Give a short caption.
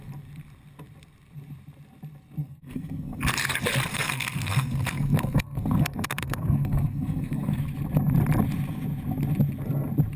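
Laser II sailing dinghy moving through the water.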